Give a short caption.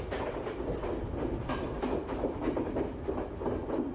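Passenger train carriage running along the track, heard from an open window at the carriage side: a steady rumble with the repeated clatter of wheels over rail joints.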